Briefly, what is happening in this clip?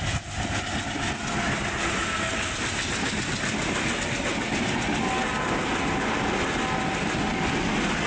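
Diesel locomotive's horn sounding in long blasts.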